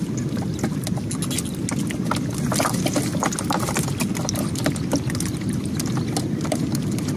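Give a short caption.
Water splashing and dripping, with scattered small knocks and splashes over a steady low rushing noise.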